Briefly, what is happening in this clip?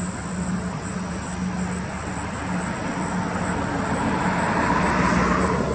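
Distant road traffic.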